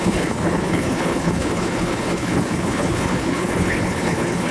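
Motorboat engine running steadily at speed under a constant rush of churning wake water.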